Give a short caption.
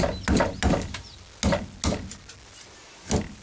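Side axe hewing a wooden snath grip, its blade striking the wood in sharp chops. A few scattered strikes come first.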